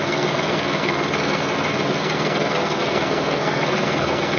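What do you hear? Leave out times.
Large diesel engine of heavy farm machinery running steadily under load.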